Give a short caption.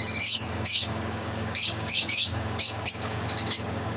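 A colony of Fischer's lovebirds calling with shrill, high chatter.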